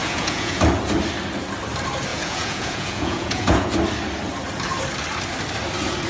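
Steady hissing of water spray and steam over a machine's mesh chute, with a heavy thump from the machine about every three seconds, three in all.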